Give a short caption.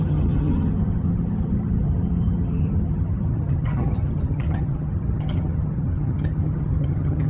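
Low steady rumble of road vehicles at a railroad crossing.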